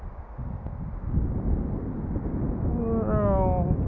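Wind buffeting the microphone: a low rumble that grows stronger from about half a second in. Near the end comes a brief pitched sound, under a second long, that slides downward.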